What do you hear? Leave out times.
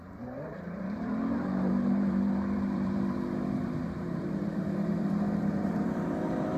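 Bass boat outboard motor throttled up from low speed.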